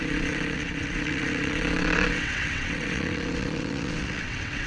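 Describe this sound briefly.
Yamaha WR426F's four-stroke single-cylinder engine running under way, its note shifting and dropping out briefly several times as the throttle changes, with wind noise rushing over a helmet-mounted microphone.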